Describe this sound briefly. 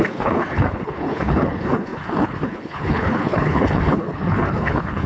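Wind buffeting the microphone of a bike-mounted camera on a road bike riding at about 26–29 mph, a loud, steady rushing noise that flutters unevenly.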